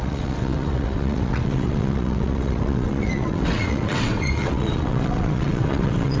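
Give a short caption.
A vehicle engine running steadily with a low rumble, with a few short clicks over it.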